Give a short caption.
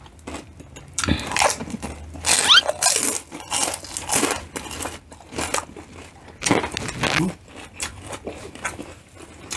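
Close-miked eating: irregular crisp crunching and chewing of romaine lettuce leaves and chicharon pork rinds.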